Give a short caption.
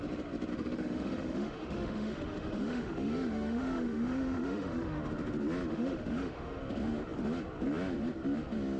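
Yamaha YZ250X two-stroke single-cylinder dirt bike engine revving up and down over and over as the throttle is worked, with brief drops in level.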